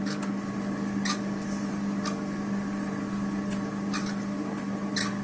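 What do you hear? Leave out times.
Steady electrical hum with scattered faint clicks.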